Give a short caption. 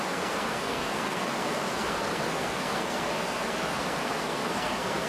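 Steady, even rushing of water pouring over the Ventas rumba, a wide, low waterfall on the Venta river.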